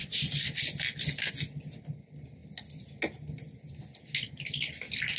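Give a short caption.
A hand rubbing back and forth over the back of a rhinestone template sheet, pressing the hotfix rhinestones onto transfer tape.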